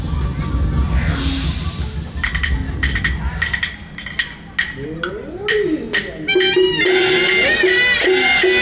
新興公園, Beitou District, Taipei City - Glove puppetry